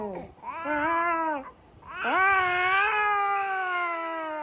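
A sleepy toddler crying: three wails, the last one long and drawn out, falling away at the end.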